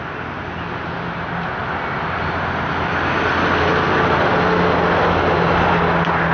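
A passing engine's steady rumble, swelling gradually louder over several seconds and then holding, with one sharp click near the end.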